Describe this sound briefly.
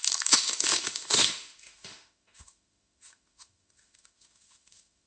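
Hands stretching and peeling sticky slime and soft clay out of a plastic compartment tray.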